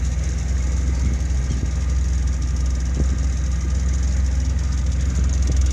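A small boat's motor running steadily under way, a low even drone with a hiss of wind and water over it and a few faint knocks.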